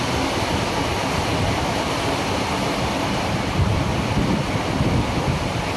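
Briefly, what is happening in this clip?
Heavy rain pouring down steadily, a dense even hiss with no rhythm.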